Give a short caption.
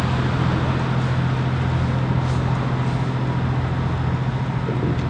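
Harbourside city ambience: a steady low mechanical hum with the sound of vehicles, a faint steady high tone above it, and scattered light ticks and clicks.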